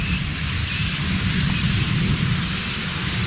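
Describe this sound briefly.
Low, uneven rumble of wind buffeting the microphone, over an even hiss with a thin steady high-pitched tone.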